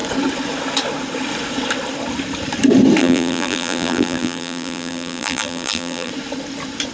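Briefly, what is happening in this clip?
Underwater hockey heard underwater in a pool: a steady watery rush with swells of bubbles and water churned by swimmers, and sharp clicks and clacks scattered throughout as sticks and the puck strike the tiled pool bottom.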